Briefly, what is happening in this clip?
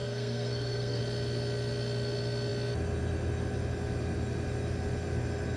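Electrolux 7500 BTU window air conditioner, built by Sanyo in 1997, running with a steady mechanical hum and a rush of fan air.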